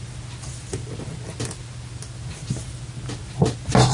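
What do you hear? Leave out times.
Hand embroidery: a needle and floss worked through fabric, heard as a few soft ticks and rustles.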